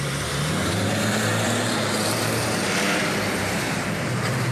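Off-road vehicle engines running and driving, the engine pitch shifting up and down over steady road noise.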